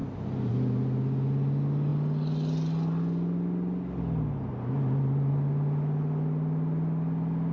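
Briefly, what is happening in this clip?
Chevrolet Camaro SS V8 accelerating away under power.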